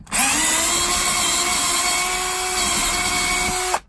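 Cordless drill running at full speed on a lag screw fastening the camper floor to the aluminum frame: a steady high motor whine that spins up just after the start, holds for a little under four seconds and cuts off sharply.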